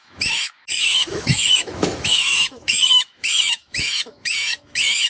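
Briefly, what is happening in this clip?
Rat distress call from a FoxPro vermin caller sound: runs of rapid, short, high-pitched squeaks and squeals, broken by brief pauses and some lower, noisier stretches.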